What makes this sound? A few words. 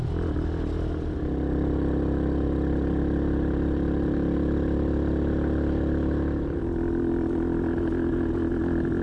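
motorcycle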